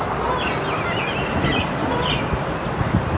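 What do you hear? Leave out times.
Outdoor ambience by a park pond.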